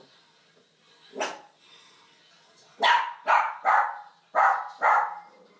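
West Highland white terrier barking at the television: a single bark, then about a second and a half later a quick run of five barks in about two seconds.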